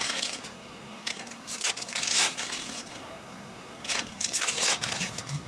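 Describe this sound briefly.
Thin plastic wrappers of individually wrapped American cheese slices crinkling as they are peeled off by hand, in repeated bursts with short pauses between.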